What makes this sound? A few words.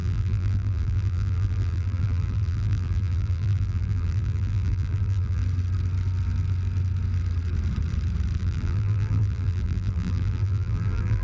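snowmobile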